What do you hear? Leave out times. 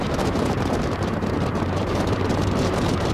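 Tiger kit sports car's engine running at road speed, with heavy wind and road noise in the cockpit.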